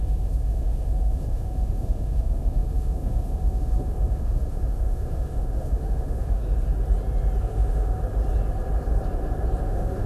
Utena, Lithuania, inside long pipe
Some building works. Long, about 50 m pipe lying at the side of a road. Drones and resonances recorded with a shotgun microphone inside the pipe.